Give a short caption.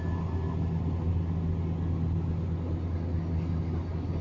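Diesel multiple unit's underfloor engines running with a steady low hum.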